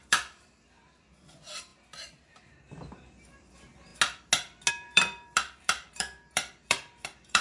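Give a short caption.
Metal spoon chopping and breaking up cornbread in a ceramic bowl, clinking against the bowl's sides.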